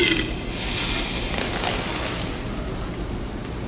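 Liquid oxygen boiling off with a hiss where it has been poured over the cold magnets. The hiss swells about a second in and fades away over the next two seconds.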